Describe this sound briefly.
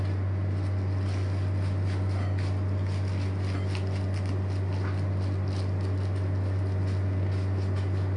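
A steady low hum, with faint, scattered crinkles of aluminium foil as hands press the foil seal around the rim of a large aluminium cooking pot.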